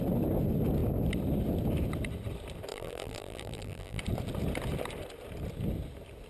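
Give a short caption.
Univega Terreno 100 hybrid bike ridden over a rough dirt track, heard from a GoPro on the bike: a steady low rumble of wind and tyres on the mic, with the bike rattling and sharp clicks and knocks over the bumps.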